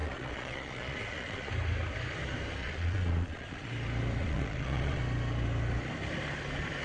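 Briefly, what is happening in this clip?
Arctic Cat 425 four-wheeler's engine running under throttle as the ATV is ridden in four-wheel drive along a gravel road, the engine note easing off and picking up again several times.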